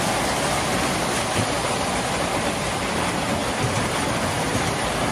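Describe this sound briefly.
Several tinplate toy trains running at once around a layout: a steady rattling rumble of metal wheels on the track.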